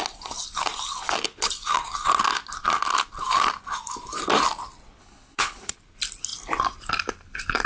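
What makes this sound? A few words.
chewing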